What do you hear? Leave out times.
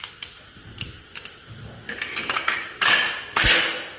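Metal parts of an AKS-74U rifle being handled and fitted together: a run of irregular sharp clicks and clacks.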